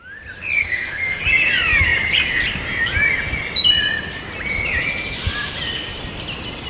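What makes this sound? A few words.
birds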